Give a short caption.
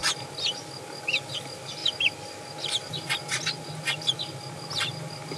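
Freshly hatched kestrel chicks cheeping: many short, thin, high peeps, each falling in pitch.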